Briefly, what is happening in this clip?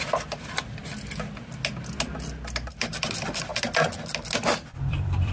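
Irregular metallic clicks and knocks of hand tools and parts being worked on a car engine as an AC compressor is loosened, over a low steady hum.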